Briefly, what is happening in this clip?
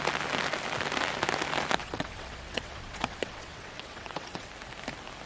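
Steady rainfall.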